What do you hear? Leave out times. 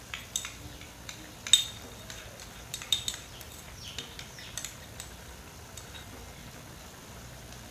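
Scattered light clinks and taps of a spatula against a small ceramic cup and the steel wok as sauce is scraped into the pan.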